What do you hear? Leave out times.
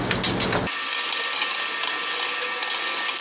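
Light, irregular clicks and taps of small metal nuts and bolts being handled and threaded onto a 3D-printed plastic swivel plate, with a screwdriver working on the bolts.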